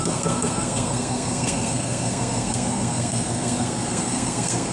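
Eggshell tapped a few times against the rim of a bowl to crack the egg, then a few faint clicks. Underneath is a steady low mechanical hum with a fast even pulse, which is the loudest thing once the taps stop.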